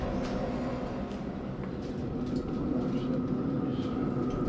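Steady electric hum of a vertical pellet smoker's fan running, with a few faint clicks and knocks; a higher steady tone joins about two seconds in.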